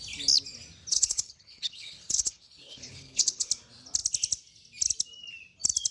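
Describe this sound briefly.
Blue nuthatch calling: short, sharp, high chirps in quick runs, repeated over and over.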